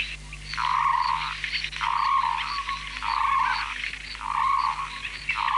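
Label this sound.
frog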